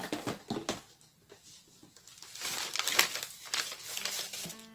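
Plastic packaging rustling and crinkling in two stretches as hands rummage through a bag of empties, longer and louder in the second half.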